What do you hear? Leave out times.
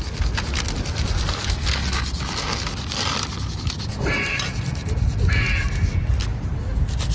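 A crayon stick rubbed rapidly back and forth over paper laid on an engraved stone, a quick steady scratching as the carved lettering is taken up onto the paper.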